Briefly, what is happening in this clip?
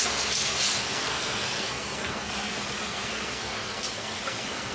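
An industrial vehicle being driven along a concrete warehouse aisle.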